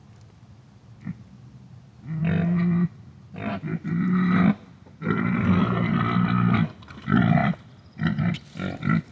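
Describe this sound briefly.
Pigs grunting.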